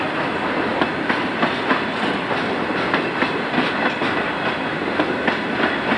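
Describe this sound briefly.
Freight train hopper cars rolling past close by: a steady rumble of steel wheels on rail, with regular clicks as the wheels cross the rail joints.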